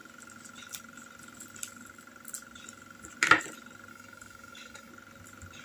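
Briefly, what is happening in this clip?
A few faint ticks of handling.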